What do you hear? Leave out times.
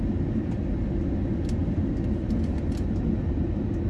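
Steady cabin noise of an Airbus A320neo on final approach, heard from inside the cabin. A low rumble of airflow and its Pratt & Whitney PW1100G geared turbofan engines runs throughout, with a faint steady whine above it.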